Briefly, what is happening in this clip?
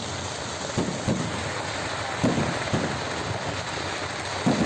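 Fireworks display: a rapid, irregular string of loud booms over a continuous crackling hiss.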